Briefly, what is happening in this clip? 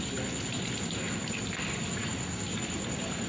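Water running steadily from an outdoor tap and splashing over hands and skin, with a steady faint high whine underneath.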